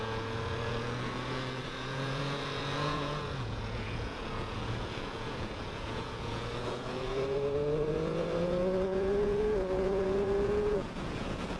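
Triumph Street Triple 765 RS's 765cc inline three-cylinder engine under way. The engine note holds steady and drops off about three and a half seconds in, then rises as it accelerates from about seven seconds, with a short dip in pitch near ten seconds. It is heard from a mic inside the rider's helmet, with wind rush underneath.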